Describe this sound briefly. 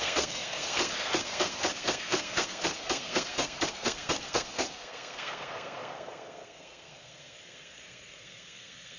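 Rifle shots with echo.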